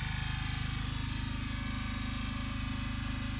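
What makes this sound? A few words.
engine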